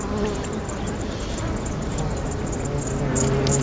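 Insects chirping in a quick run of short, high-pitched pulses. A faint low buzz joins about three seconds in.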